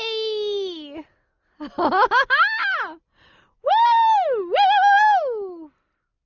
AS069238 yeah
voice of user AS069238